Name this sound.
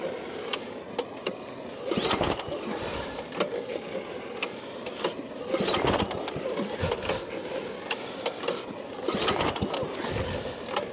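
diesel engine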